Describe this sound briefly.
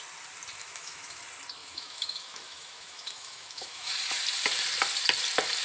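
Minced garlic sizzling in hot oil in a wok.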